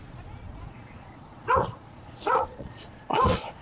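A dog barking three times, about a second apart, starting a little under one and a half seconds in.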